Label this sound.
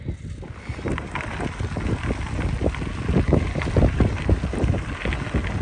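wind noise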